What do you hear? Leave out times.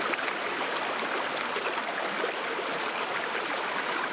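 Shallow rocky stream rushing and splashing over stones close by, a steady even rush.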